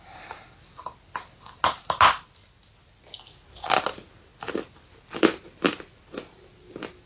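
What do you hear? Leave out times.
A mouthful of natural Stary Oskol eating chalk being bitten and chewed.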